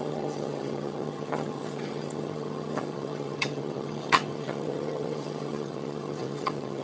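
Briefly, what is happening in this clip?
A few scattered metallic clicks and taps as hands work on a carburettor fitted to a Kawasaki H1 500 engine.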